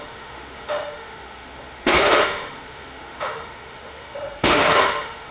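Loaded barbell with iron plates coming down on a plywood platform during dead-stop deadlift reps: two loud bangs about two and a half seconds apart, each ringing away, with a lighter clank about a second before each.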